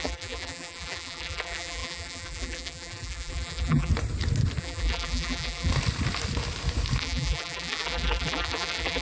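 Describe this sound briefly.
Bicycle tyres crunching and crackling over a sand-and-gravel double-track, with scattered rattles and an uneven low rumble.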